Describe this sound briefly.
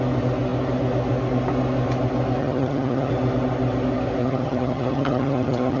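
A steady machine hum, like an appliance motor or fan running. A few faint metal clinks come from a ladle against the pot and bowl as soup is served.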